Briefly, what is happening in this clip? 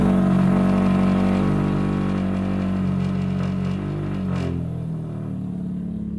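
Hyundai Elantra engine being started.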